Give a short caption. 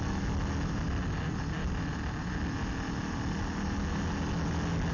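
Motorcycle engine running steadily at cruising speed, heard from a camera mounted on the bike, with wind rushing over the microphone.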